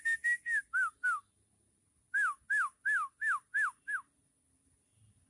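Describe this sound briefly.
A bird calling with clear whistled notes in four bouts. The first bout opens with a quick run of level notes. The rest are repeated notes that each slur downward.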